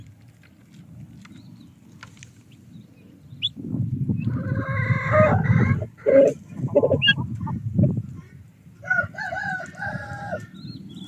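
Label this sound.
rooster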